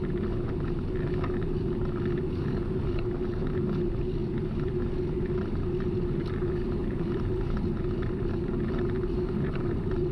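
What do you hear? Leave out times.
Steady rolling and wind noise from a moving bicycle ride, over a constant hum.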